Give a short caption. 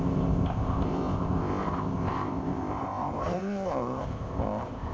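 Motocross dirt bike engine, heard from the onboard camera, revving up and falling back over and over as the rider opens and closes the throttle around the track, with sharp rises in pitch when it accelerates hard.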